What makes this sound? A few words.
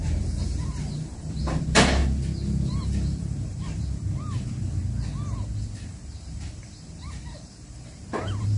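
kitten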